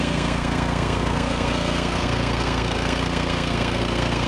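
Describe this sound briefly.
Gas-powered two-stage snowblower engine running steadily under load while its auger and chute throw deep fresh snow.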